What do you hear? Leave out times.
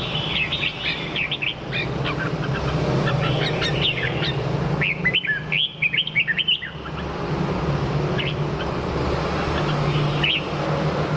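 Red-whiskered bulbul singing.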